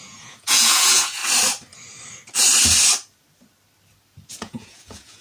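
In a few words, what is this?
nose blowing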